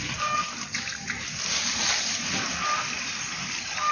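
Water from a garden hose splashing steadily onto plants and soil in a planter.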